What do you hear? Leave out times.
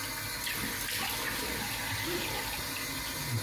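Bathroom tap running into a sink with splashes as a face is rinsed, washing the alum off after a shave.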